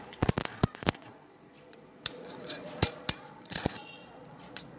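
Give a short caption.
Pieces of thin steel square tube being handled and set against each other on concrete: a scatter of sharp, light metal clicks and knocks.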